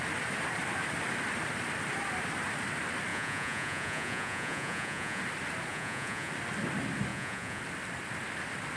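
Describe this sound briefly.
Hail pelting the surface of a lake and the gravel shore, a steady dense hiss.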